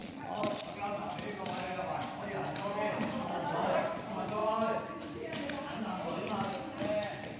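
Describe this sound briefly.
Repeated sharp thuds and taps of feet kicking a jianzi shuttlecock back and forth, over steady background chatter of voices.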